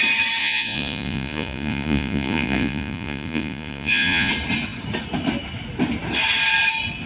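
Indian Railways passenger coaches rolling slowly past as the train pulls into the station, a steady low rumble and clatter of wheels on rail. High-pitched metallic wheel squeals break in three times, at the start, about three and a half seconds in and about six seconds in.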